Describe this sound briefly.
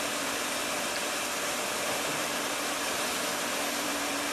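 Steady machinery hum and airy whir of the expedition ship MS Fram, heard from the deck, with one constant low-pitched tone.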